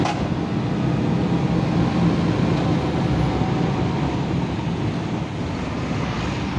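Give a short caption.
Heavy truck's diesel engine running.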